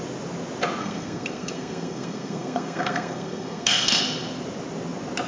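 Short metallic scrapes and clinks of a hand tool working at bolt holes in the rusty Model T transmission cover: a sharp scrape about half a second in, a louder one about three and a half seconds in, and lighter ticks between.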